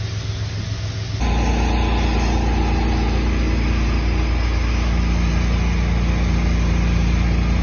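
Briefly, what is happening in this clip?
An engine running steadily with a low drone.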